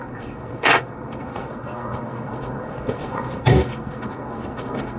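Two sharp knocks, about three seconds apart, over a faint steady background: things set down on a wooden kitchen table while khinkali are being shaped.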